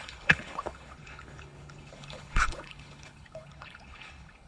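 Pond water trickling and sloshing around a person wading in the shallows, with two sharp knocks, about half a second in and again about two and a half seconds in.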